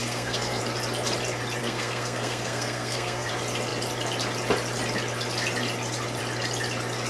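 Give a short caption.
Saltwater reef aquarium's running water: a steady trickle and splash of circulating water with occasional small drips, over a steady low hum of the tank's equipment.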